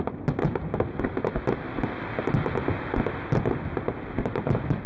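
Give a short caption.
Fireworks display.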